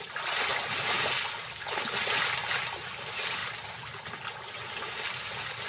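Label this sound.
water splashing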